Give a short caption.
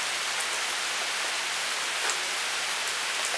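Steady rain falling: an even hiss with scattered drop ticks.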